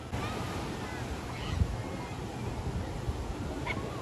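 Steady surf with a few short, high calls over it, one near the end.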